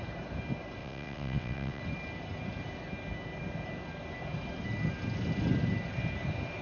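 Low, steady rumble of a narrow-gauge steam locomotive approaching, swelling louder a little past halfway.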